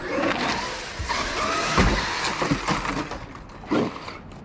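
Traxxas X-Maxx brushless electric RC monster truck driving hard, its motor whine and tyre noise rising from about half a second in. There is a loud thud about two seconds in, typical of the truck landing a jump nose-first, and a second knock near four seconds.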